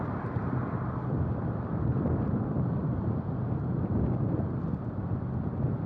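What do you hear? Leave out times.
Wind rushing over a camera on the roof of a moving camper van, with road rumble underneath.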